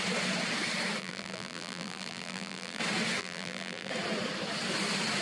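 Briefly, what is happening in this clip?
Lake waves washing against the shore.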